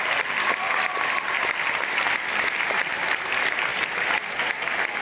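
Large audience applauding: many hands clapping at once in a dense, steady patter.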